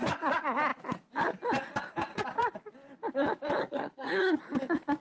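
Someone laughing hard in rapid, repeated "ha" bursts, with a short break about three seconds in and a breathy, wheezing stretch near the end.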